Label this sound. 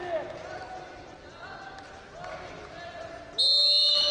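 whistle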